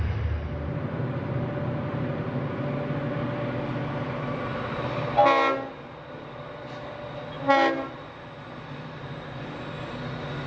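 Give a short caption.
Freight train rolling past.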